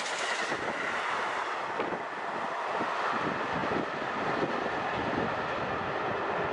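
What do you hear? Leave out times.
Freight train of tank wagons passing close by. Its wheels make a loud, continuous rumbling rush on the rails.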